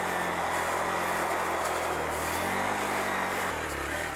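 Hero Xpulse 200 4V's single-cylinder engine running while riding, with a broad rush of wind and road noise over it; the engine pitch rises a little and falls back about halfway through.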